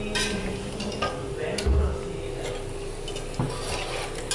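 A metal spatula stirring in a wok, with scattered scrapes and taps against the pan over a light sizzle of cauliflower frying. There is a dull thump about one and a half seconds in.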